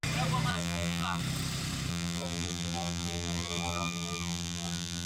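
Small quad ATV engine running steadily across the field, a low even hum heard from a distance, with faint voices in the background.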